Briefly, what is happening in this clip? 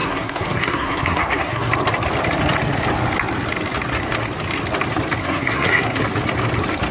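Steady mechanical whirring of an electric trike under way on a rough chip-sealed trail: the front hub motor's low hum with drivetrain and tyre noise, and scattered clicks and rattles.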